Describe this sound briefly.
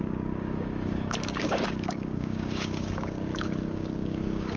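A small boat's engine running steadily at a constant pitch.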